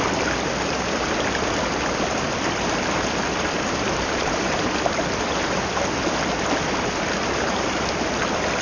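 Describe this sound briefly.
Fast river water rushing over rocks in a riffle: a steady, even rush of moving water.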